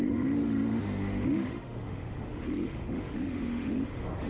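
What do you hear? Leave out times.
Kawasaki KX450F dirt bike's single-cylinder four-stroke engine running on the trail, its revs rising and falling again and again as the throttle is worked.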